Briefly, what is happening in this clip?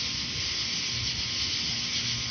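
Steady high hiss of night ambience under a storm sky, broken by a few sharp clicks.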